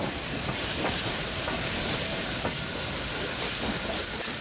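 Peppercorn A1 Pacific steam locomotive 60163 Tornado and its tender rolling slowly past at close range, steam hissing steadily from the open cylinder drain cocks, with a few faint clicks and knocks from the wheels and running gear.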